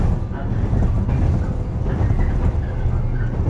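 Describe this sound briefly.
Running sound of a JR West 115-series electric train heard from the motor car KuMoHa 115-1659.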